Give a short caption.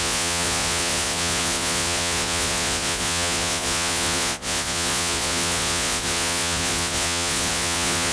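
Loud, steady static hiss like white noise, spread evenly from low to high pitch, with a few faint clicks. It is a recording fault rather than a sound at the scene: the audio has broken up into noise.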